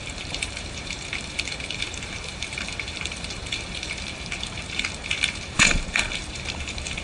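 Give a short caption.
Underwater through a GoPro housing: a faint crackling background.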